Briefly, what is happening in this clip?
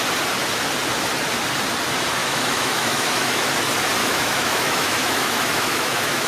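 Heavy rain falling steadily, an even hiss with no letup.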